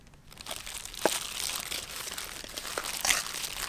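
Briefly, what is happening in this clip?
Plastic-gloved hand mashing boiled potato and shredded chicken with a metal spoon in a stainless steel bowl: continuous crinkling of the plastic glove with soft squashing and spoon scrapes.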